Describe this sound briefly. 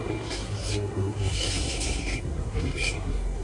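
Gillette Old Type open-comb safety razor cutting through lathered stubble: several short, faint, scratchy strokes.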